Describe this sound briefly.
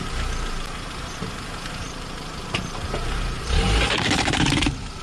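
Kia car's engine running steadily as its tyre presses onto a plastic child's helmet, with scattered clicks.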